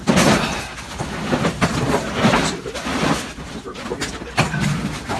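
Handling noises from packing: irregular rustling and knocking as plastic bags, luggage and gear are moved around.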